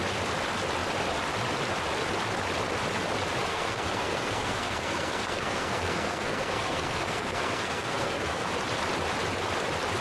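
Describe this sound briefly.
Steady rushing of a shallow river running over stones, an even noise that does not change.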